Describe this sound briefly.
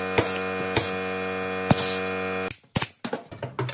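Pneumatic brad nailer driving nails into wooden boards.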